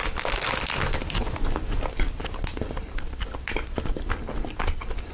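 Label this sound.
plastic wrapper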